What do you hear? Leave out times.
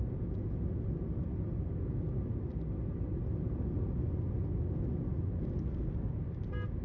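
Steady low rumble of road and engine noise heard from inside a moving car, with vehicle horns sounding over it.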